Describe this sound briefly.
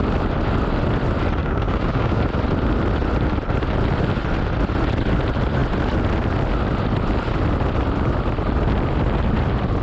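Steady wind rush over the microphone of a Honda ADV160 scooter riding at road speed, with vehicle noise beneath it.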